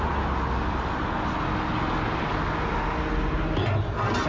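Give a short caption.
Heavy recovery truck's diesel engine idling steadily, with the hiss of road traffic behind it.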